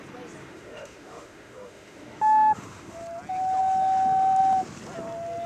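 A simple wooden flute playing slow, held notes: a short high note about two and a half seconds in, then long, steady lower notes, with small breaks between them.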